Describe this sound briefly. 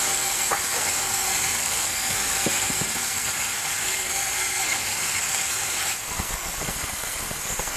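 Sawmill band saw running while a wet petai log is fed through its blade.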